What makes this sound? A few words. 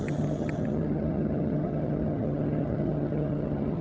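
cat breathing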